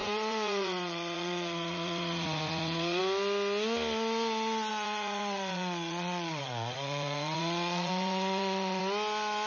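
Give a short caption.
Stihl chainsaw bucking locust logs, the engine held at high revs in the cut.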